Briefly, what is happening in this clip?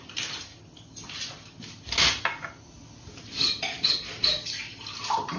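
Kitchen counter handling: rustles and light clinks of small items.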